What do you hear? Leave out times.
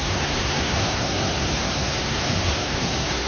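Man-made waterfall: water pouring over a concrete ledge into a canal and splashing onto rocks, a loud, steady rushing with no change.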